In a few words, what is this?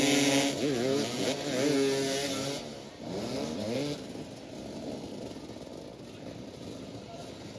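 motorcycle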